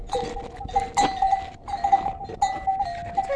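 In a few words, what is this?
animal bell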